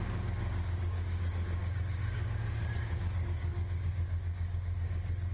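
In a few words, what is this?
passenger train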